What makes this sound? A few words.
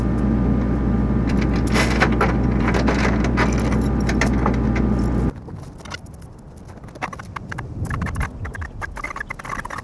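excavator engine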